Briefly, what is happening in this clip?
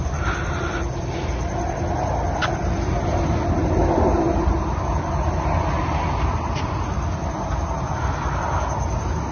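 Insects droning steadily at a high pitch, with a low rumble underneath.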